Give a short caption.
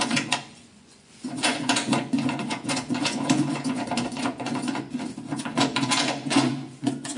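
A small machine running with a steady hum and a fast, even clatter.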